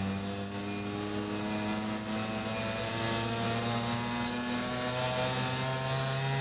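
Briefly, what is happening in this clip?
Yamaha FS1 moped's two-stroke rotary-valve engine with a 12.8 hp cylinder kit and a slanted-cut exhaust, held at full throttle through a dyno pull, its pitch climbing steadily as the revs rise.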